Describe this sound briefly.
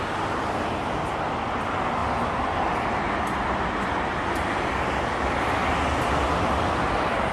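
Road traffic passing, a continuous rush of cars that swells and eases.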